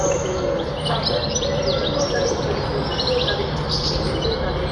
вулиця Трудова, Костянтинівка, Донецька область, Украина - Майское утро
Утро в спальном районе: голоса ранних прохожих, щебет птиц и звуки автомобилей